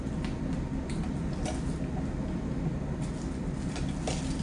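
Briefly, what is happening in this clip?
Small clicks and taps of a small plastic-and-metal part being handled and worked apart by hand.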